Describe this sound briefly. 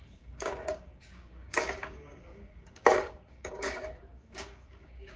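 LEGO table football set in play.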